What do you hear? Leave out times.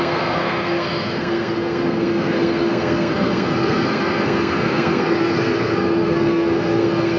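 Boeing 747-400 jet engines running at high power for the takeoff roll.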